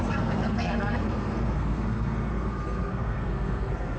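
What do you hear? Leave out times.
Steady road traffic noise with a low rumble.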